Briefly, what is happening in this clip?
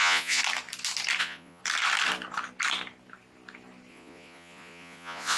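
Crinkling of a foil snack bag of crackling chips as it is handled, squeezed and cut open with scissors, in repeated bouts of crackle with short pauses between them.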